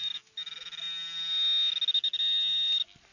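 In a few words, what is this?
pinpointer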